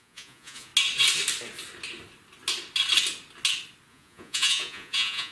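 Small metal screws clinking and plastic hardware bags rustling as a screw is picked out of the furniture-assembly hardware, in several short bursts of clicks and crinkling.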